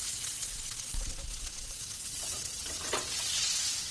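King salmon fillet and butter sizzling hard in a very hot cast iron skillet, the pan hot enough that the fish is smoking. There is a loud low bump about a second in.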